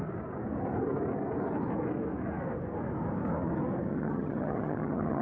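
Jet noise from an F-16 fighter flying a display overhead: a loud, steady rushing roar from its single jet engine.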